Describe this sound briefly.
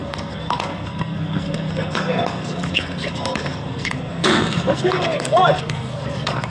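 Pickleball paddles hitting the hard plastic ball and the ball bouncing on the court across several courts.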